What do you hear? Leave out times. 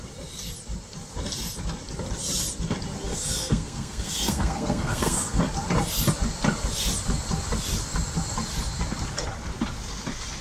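1916 Hudswell Clarke saddle-tank steam locomotive chuffing slowly past, with hissing steam.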